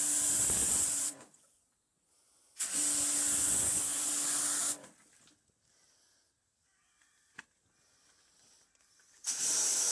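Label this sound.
pressure washer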